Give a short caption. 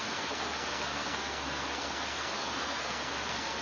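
Steady rush of water tumbling over the rocks of a small cascading stream.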